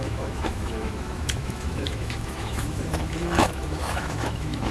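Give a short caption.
Chewing and biting through crunchy fried breaded shrimp.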